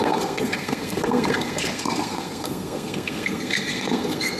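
Tennis rally on a hard court: sharp racket-on-ball hits and ball bounces about once a second, the loudest about a second in. Short sneaker squeaks on the court surface come late on as the players move.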